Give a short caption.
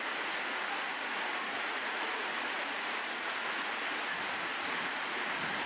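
Heavy rain pouring onto a flooded road: a loud, steady hiss of rain on standing water.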